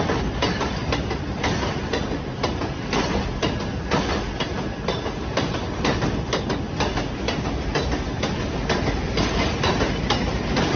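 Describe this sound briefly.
New York City subway train running on elevated track, its wheels clacking steadily over the rail joints.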